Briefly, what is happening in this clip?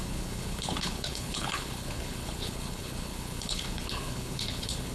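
Sparse, irregular computer keyboard and mouse clicks over a faint low steady hum.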